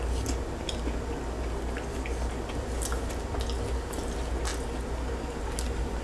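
A person chewing a mouthful of pan-fried sweet potato, with soft, scattered clicks from the mouth.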